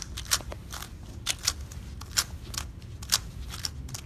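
A 3x3 Rubik's cube being turned with bare feet: a string of irregular sharp plastic clicks as its layers snap round, about two a second, some in quick pairs.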